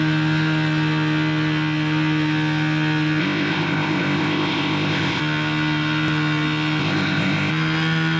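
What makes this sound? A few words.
model engine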